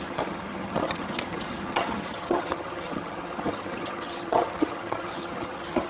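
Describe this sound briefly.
Irregular taps and knocks of hands working bread dough on a steel worktable and metal sheet pan: dough pieces cut with a bench scraper and set down on the tray.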